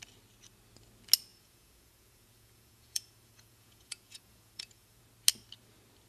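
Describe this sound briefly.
Small metal parts of a Honda CB900 fuel-tank lock clicking and tapping against each other as the lock plate is handled and tried in place by hand. About a dozen light, sharp clicks come at irregular intervals.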